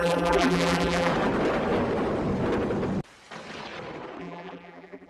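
Thunderstorm noise: a loud rumbling rush starts suddenly, drops abruptly to a softer rumble about three seconds in, and then fades away.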